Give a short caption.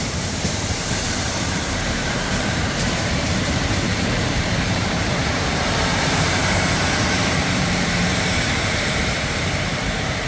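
Diesel railcar running, with steady running noise.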